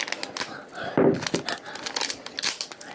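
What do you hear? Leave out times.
Foil Shopkins blind bag being crinkled and torn open: a run of crackles and rips.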